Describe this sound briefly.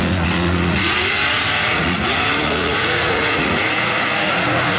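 Engines of lifted mud trucks on tractor tires running at high revs while churning through deep mud, the pitch rising and falling with the throttle.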